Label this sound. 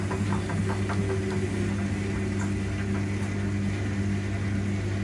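washing machine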